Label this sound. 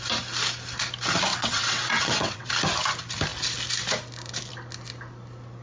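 kitchen utensils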